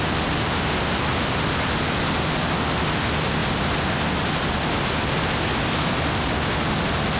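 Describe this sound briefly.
Autogyro in steady cruise flight: a constant rush of airflow noise with the engine's low, even drone beneath it, unchanging throughout.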